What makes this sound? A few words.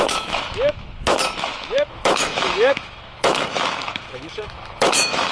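pistol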